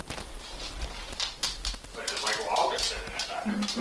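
A dog briefly whimpering about two and a half seconds in, among scattered light clicks and knocks, with a man's voice starting at the very end.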